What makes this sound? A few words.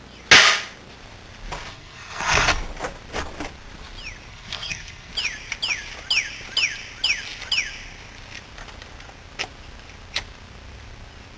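crack and bird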